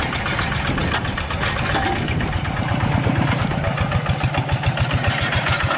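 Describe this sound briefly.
Two-wheel hand tractor's single-cylinder diesel engine running steadily with an even, rapid firing beat, working under load as it drives its cage wheels through paddy mud.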